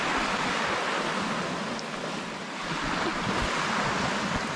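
Surf washing onto a sandy beach: a steady hiss of small waves that swells and eases.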